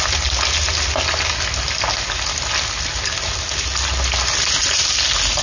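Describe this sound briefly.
Whole Indian mackerel deep-frying in hot oil, the oil sizzling steadily with scattered small pops and clicks as the golden-brown fish are moved and lifted with a spatula.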